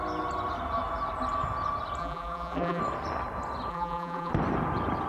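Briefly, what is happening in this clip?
Neighbourhood noise-making outdoors.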